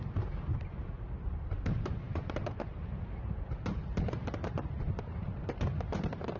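Aerial fireworks display: many irregular bangs and crackles of bursting shells over a continuous low rumble, cutting off abruptly near the end.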